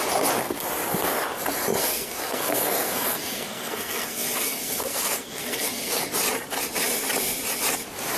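Metal shovel blade scraping and scooping ash inside the steel chimney clean-out of an outdoor wood boiler, a run of irregular scrapes and clinks.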